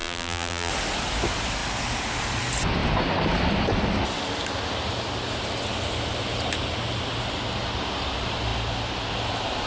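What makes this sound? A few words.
waterfall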